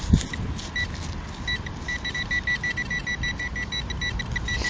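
Handheld metal-detecting pinpointer beeping over a dig hole. It gives a few scattered beeps at first, then about five quick beeps a second, running together into one steady tone near the end as the tip closes on buried metal. A soft thump comes just after the start.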